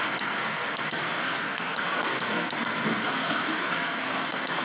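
Computer mouse clicking, about a dozen sharp clicks, several in quick pairs, with a pause of about a second and a half before a last few clicks near the end, over faint steady microphone hiss.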